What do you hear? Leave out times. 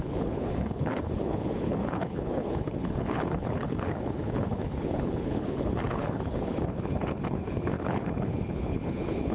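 Steady rush of airflow buffeting the microphone of a camera riding on a Bixler electric RC plane in flight, with the plane's pusher motor and propeller running beneath it.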